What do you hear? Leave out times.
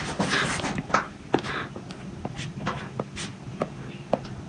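Stylus tip tapping and rubbing on a tablet's glass screen: a run of faint sharp clicks.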